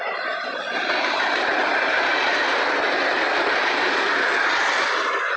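Freight train's tank cars and covered hoppers rolling past: a steady rush of steel wheels on rail. The rush eases slightly about half a second in and again near the end.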